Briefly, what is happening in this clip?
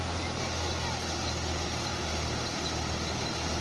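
Tractor-driven wheat thresher running steadily under load, a loud, even noise of the threshing machine over the low hum of the tractor engine driving it.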